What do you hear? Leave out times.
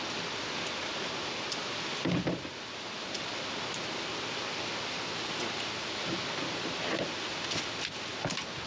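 Steady rush of river water, with bursts of clattering and knocking from gear being handled in a boat.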